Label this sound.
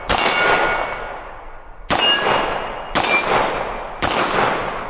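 pistol shots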